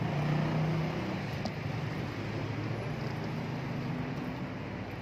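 Busy street traffic running steadily, with a low hum of engines under a constant wash of road noise, and one sharp click about one and a half seconds in.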